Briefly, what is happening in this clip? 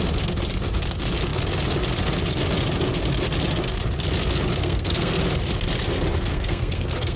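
Heavy rain drumming on a car's roof and windshield, heard from inside the moving car, with the steady rush of the car underneath.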